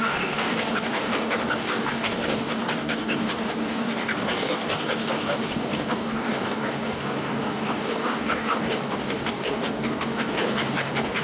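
Two giant schnauzer puppies panting hard as they tussle over a rubber Jolly ball, with many small clicks and scrapes from mouthing the ball on gravel. The sound cuts off abruptly near the end.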